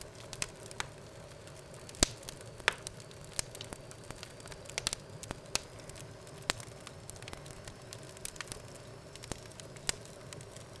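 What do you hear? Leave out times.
Wood fire burning in a fireplace: logs crackling and popping irregularly over a faint steady hiss, with a few sharper pops standing out.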